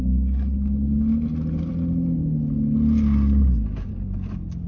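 Car engine accelerating, a loud low rumble whose pitch wavers up and down, dying away about four seconds in.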